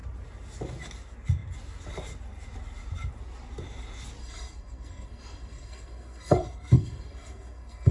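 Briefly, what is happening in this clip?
Hands working butter-bun dough on a kitchen work surface: rubbing.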